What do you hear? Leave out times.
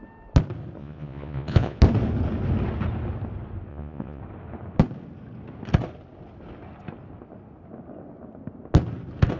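Fireworks going off: a long series of sharp bangs at irregular intervals, about twenty in all, with rolling rumbling echoes between them.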